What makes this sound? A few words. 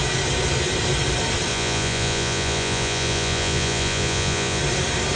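torch flame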